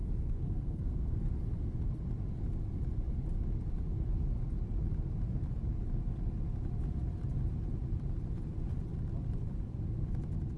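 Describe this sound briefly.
Cabin noise of a Boeing 777-300ER climbing after takeoff: a loud, steady deep rumble of its GE90 engines and rushing air, easing gradually.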